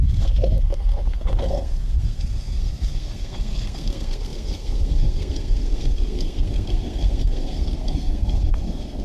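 Wind rumbling and buffeting on the microphone over open ice. Under it runs the faint, steady grinding of a hand ice auger cutting a hole through the river ice.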